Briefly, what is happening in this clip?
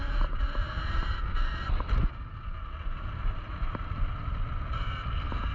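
Talaria Sting electric dirt bike riding.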